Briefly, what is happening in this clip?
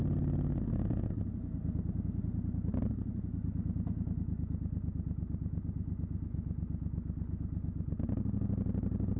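Triumph Scrambler 1200 XC's 1200 cc parallel-twin engine running at low revs while riding slowly, with a few short louder stretches as the throttle is opened.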